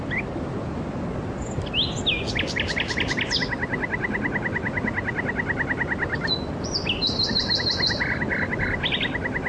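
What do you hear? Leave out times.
Several songbirds singing in turn.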